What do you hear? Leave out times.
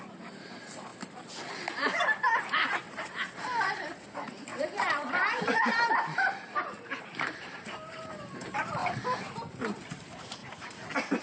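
Two dogs panting as they play.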